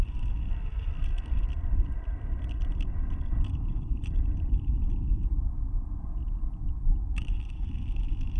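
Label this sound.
wind noise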